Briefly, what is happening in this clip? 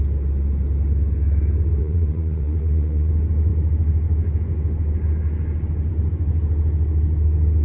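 A boat's engine running steadily, a deep low rumble that swells and eases slightly.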